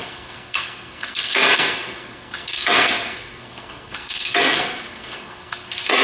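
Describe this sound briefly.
Click-type torque wrench tightening cylinder head bolts to 52 foot-pounds in a crossways pattern.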